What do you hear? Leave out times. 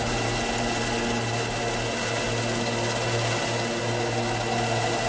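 Helicopter in flight: a steady low drone of engine and rotor.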